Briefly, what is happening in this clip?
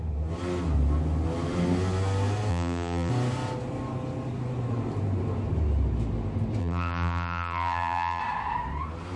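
BMW E36 drift car's engine revving up and falling back again and again as it slides, with its winter tyres squealing, heard from inside the stripped cabin.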